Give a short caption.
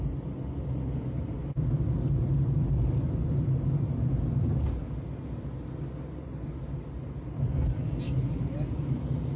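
Steady low rumble of a car's engine and tyres on a highway, heard from inside the moving car.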